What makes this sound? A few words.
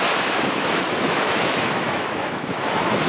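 wind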